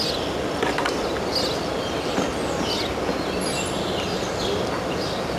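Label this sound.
outdoor ambience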